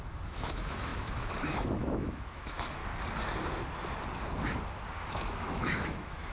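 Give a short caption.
Mountain bike riding fast down a dirt trail, heard from a camera on the rider: wind buffeting the microphone over the rumble of tyres on loose dirt, with the bike knocking and rattling irregularly over bumps and landings.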